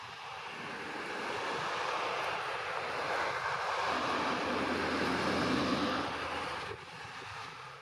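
Road traffic driving past close by, cars and an ambulance, with tyre and engine noise swelling over several seconds and then fading.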